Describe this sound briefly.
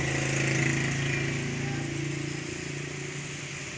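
Road traffic of motorcycles and motorized tricycles running past.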